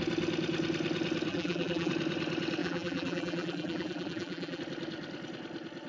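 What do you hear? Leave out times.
Outboard motor on a small inflatable boat running at a steady pitch as the boat pulls away, growing gradually fainter with distance.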